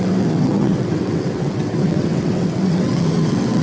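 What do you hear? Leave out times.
Car engines rolling slowly past at low revs.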